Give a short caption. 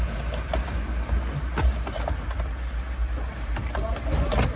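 Hard plastic steering-column shroud being handled and fitted around the column: scattered light clicks and knocks of plastic on plastic.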